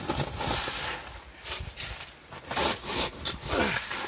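Snow shovel digging into and scraping through packed snow, several separate strokes with a noisy scrape between them.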